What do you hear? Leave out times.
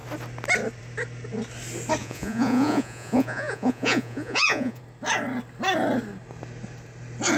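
English springer spaniel puppies play-fighting, with a string of small growls and high-pitched yips and squeals coming in short, irregular bursts.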